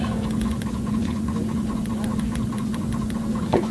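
A boat motor running with a steady, even hum over a low rumble, with a single light knock near the end.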